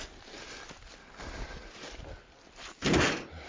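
Footsteps through dry leaf litter and brush, with light rustles and clicks, then one loud crunch about three seconds in as a boot lands close by.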